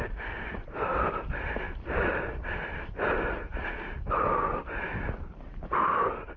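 A person breathing hard, loud rapid panting at about two breaths a second while walking fast, with one heavier breath about six seconds in.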